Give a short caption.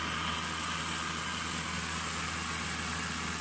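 Maxxi Bimo 102 combine harvester running while cutting rice: a steady engine drone with a high mechanical whine from the threshing machinery.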